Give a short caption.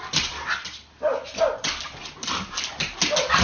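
Two puppies play-fighting on a hardwood floor: short barks and vocal bursts over scuffling, with claws and paws clattering on the wood.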